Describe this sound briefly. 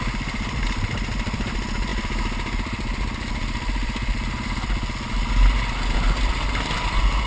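Dirt bike engine running while riding a rough dirt trail, heard from a camera mounted on the bike, with low rumble on the microphone.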